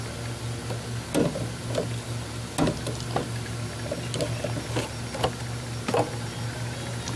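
Small clicks and ticks of a precision screwdriver backing tiny screws out of a circuit board mounted on a plastic base. The two sharpest clicks come about a second and a half apart, and lighter ticks follow every half second or so.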